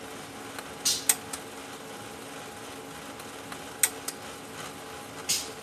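HP LaserJet 1320 laser printer running with a steady hum while its paper-pickup solenoid clicks sharply three times. These are failed paper-pick attempts: the pickup roller never turns to grab the sheet, because a stuck paper sensor is jamming it.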